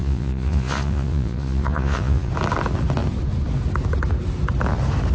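A metal fork scraping and tapping in a paperboard takeout box of food, in short irregular scrapes and clicks, the longest about two and a half seconds in. A steady low hum runs underneath.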